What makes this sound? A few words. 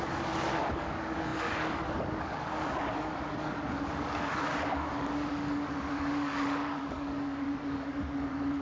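road traffic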